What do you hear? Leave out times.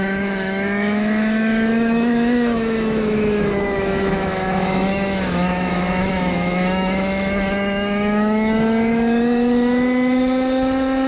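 GoQuad mini quad's small petrol engine running hard under racing throttle, heard from the rider's seat.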